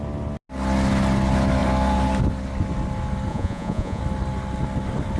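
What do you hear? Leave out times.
Tohatsu 3.5 outboard motor running steadily at mid-to-high revs during break-in, with wind and water noise.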